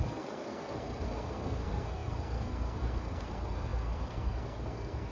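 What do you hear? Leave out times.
Wind buffeting the microphone.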